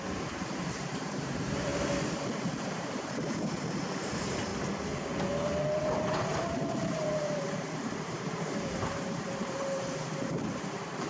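Excavators running with a steady, dense rumble while working on broken road asphalt. About five and a half seconds in, a drawn-out whining tone rises slightly and fades out a couple of seconds later, with shorter, weaker whines before and after.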